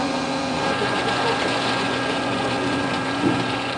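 Steady machinery hum with a few faint constant tones, from a research ship's deck machinery.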